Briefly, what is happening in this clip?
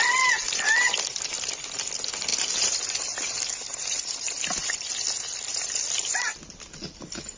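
Chicken leg pieces deep-frying in hot oil in a wok.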